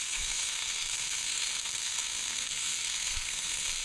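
Beef pieces coated in garam masala paste frying in a metal pot: a steady sizzle, with one brief knock a little over three seconds in.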